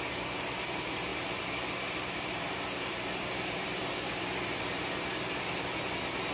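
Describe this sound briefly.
Horizontal band sawmill running with its blade cutting lengthwise through a long, dry, hard log: a steady rushing noise with a thin high tone over it.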